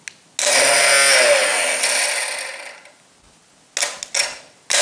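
Used motorcycle/ATV starter motor with bendix drive, bench-run from a battery through jumper cables: it starts suddenly and whirs about half a second in, then winds down with falling pitch once the cable is lifted. Two quick blips follow, then it starts again near the end.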